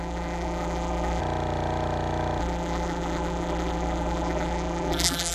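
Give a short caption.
A cheap 12-volt on-board air compressor runs steadily while it inflates a truck tyre from about 20 toward 35 PSI, a constant motor drone.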